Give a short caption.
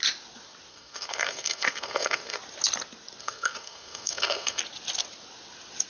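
Close-miked chewing of a small vanilla DunkAroos cookie coated in chocolate frosting.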